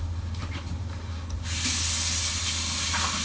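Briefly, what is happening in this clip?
A low hum with a few soft knocks.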